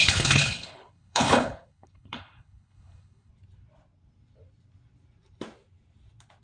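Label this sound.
handling noise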